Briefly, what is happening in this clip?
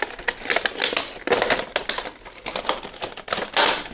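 Stiff clear plastic packaging and plastic accessory bags crackling and crinkling as they are handled during an unboxing, in irregular runs of rapid clicks.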